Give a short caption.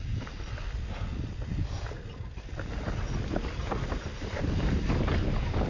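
Mountain bike riding over a rough dirt trail: tyres crunching and the bike rattling with many small knocks, over a steady low rumble.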